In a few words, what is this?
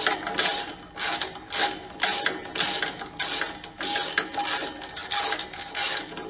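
ratchet wrench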